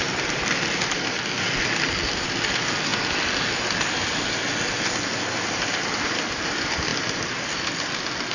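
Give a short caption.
N scale model coal train, a Kato GE ES44AC locomotive with loaded hopper cars, running past on the layout track.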